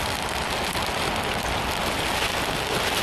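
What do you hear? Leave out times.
A small campfire of twigs and birch bark laid over damp logs, just lit and catching, with scattered sharp crackles and pops.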